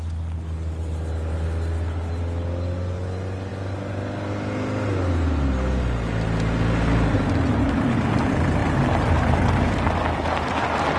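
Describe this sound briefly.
A van driving up a gravel drive and coming to a stop.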